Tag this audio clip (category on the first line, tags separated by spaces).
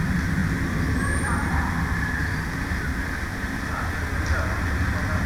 Soundscapes > Nature
artistic-intervention alice-holt-forest Dendrophone field-recording sound-installation nature weather-data data-to-sound modified-soundscape phenological-recording raspberry-pi natural-soundscape soundscape